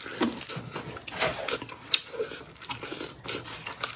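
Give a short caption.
Close-miked eating of bone-in meat in chili sauce: wet chewing, biting and gnawing at the meat, heard as a dense, irregular run of mouth clicks and smacks.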